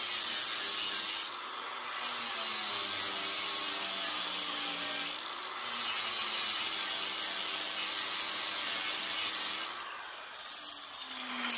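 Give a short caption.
Angle grinder's disc grinding steel weld bead around a nut welded into the sheet-metal fender arch, cleaning it up before the threads are re-tapped. It runs in several long passes, briefly easing off between them.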